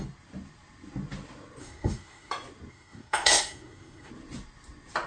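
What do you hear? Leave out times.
Metal kitchen utensils clanking and clattering: a metal ladle and a small metal funnel knocked together and set down.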